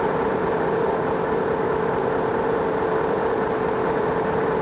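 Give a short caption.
SNCF BB 66000 diesel-electric locomotive idling and clagging.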